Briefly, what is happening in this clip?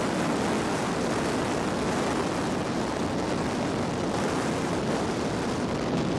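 Wind rushing over a helmet-mounted microphone on a moving 1985 Honda CB650SC Nighthawk motorcycle, with the bike's inline-four engine running underneath.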